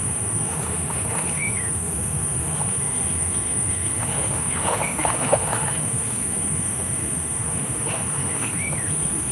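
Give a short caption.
A steady high-pitched insect drone, with faint bird chirps and short calls several times over it.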